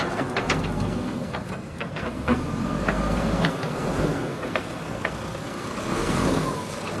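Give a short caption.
Diesel engine of a JCB 3DX backhoe loader running and working.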